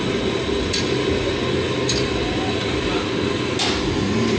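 Eatery background noise with three sharp clinks of dishes or utensils, spaced a second or more apart.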